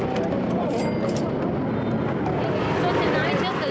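Busy street traffic: motorbikes and scooters running and passing, a steady loud din, with people's voices over it.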